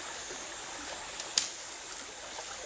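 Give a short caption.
Shallow stream running steadily, with scattered sharp snaps of dry twigs being broken for a small campfire.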